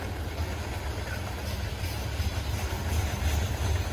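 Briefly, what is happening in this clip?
Freight train rolling by: a steady, deep rumble of cars on the rails that grows gradually louder.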